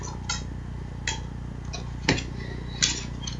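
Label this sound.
CDs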